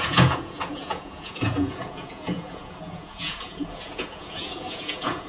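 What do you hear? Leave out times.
An oven door opening and a baked tart in its dish being taken off the metal oven rack and set down on the hob: a run of clatters and knocks of dish against metal rack and glass, some sharp and loud, with oven mitts rustling between them.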